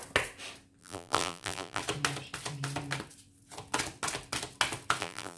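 A deck of oracle cards being shuffled by hand: a quick, irregular run of card slaps and clicks.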